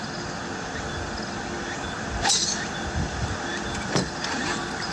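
A driver striking a golf ball off the tee with a sharp crack about two and a half seconds in, then a second sharp knock under two seconds later, over a steady outdoor background hiss.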